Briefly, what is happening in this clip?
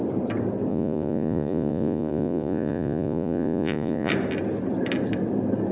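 Chunks of marinated potato, sweet potato and carrot being tossed by a gloved hand in a glass bowl: scattered sharp clicks and knocks of the pieces against the glass, over a steady low background noise.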